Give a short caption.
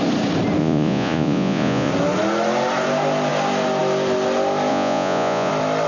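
Lifted mud-bog trucks' engines revving hard as they churn through deep mud.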